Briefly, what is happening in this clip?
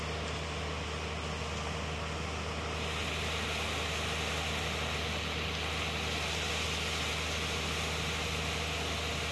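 Watermaster amphibious dredger's diesel engine running steadily under load while its pump throws dredged mud out through the discharge pipe.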